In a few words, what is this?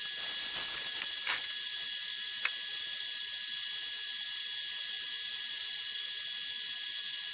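hiss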